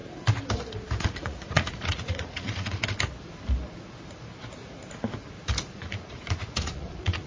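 Computer keyboard typing: quick runs of irregular keystrokes, with a lull of about two seconds around the middle.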